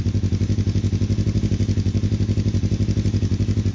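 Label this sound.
UTV exhaust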